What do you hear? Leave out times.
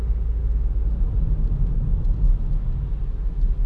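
In-cabin sound of a Kia Optima SW's 1.7 CRDi turbodiesel four-cylinder under way: a steady low engine and road rumble, with the engine note slowly rising and falling with the throttle.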